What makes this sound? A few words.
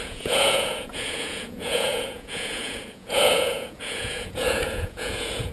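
breathing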